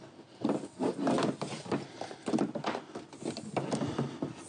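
Electrical cable being pulled off a reel and dragged around an engine bay: irregular rubbing and scraping, with light knocks, starting about half a second in.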